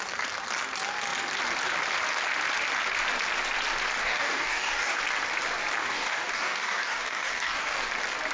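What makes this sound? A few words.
audience applause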